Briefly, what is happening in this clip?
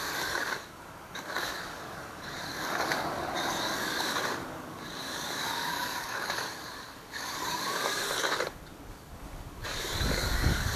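Electric drive motors and gearbox of a 6x6 RC truck whining as it drives on asphalt, cutting out and starting again several times as the throttle is let off and applied.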